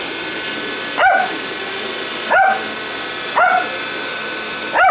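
A small dog barking sharply four times, about a second or so apart, at a toy remote-control helicopter flying around it. Under the barks runs the steady electric whirr of the toy helicopter's rotor.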